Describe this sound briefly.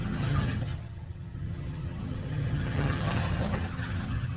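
Tank 300 SUV's engine revving up and down under load as it climbs a steep dirt hill, in about four swells of rising and falling pitch.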